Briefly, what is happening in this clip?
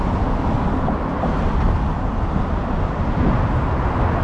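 Street noise of a city walk: steady road traffic rumble.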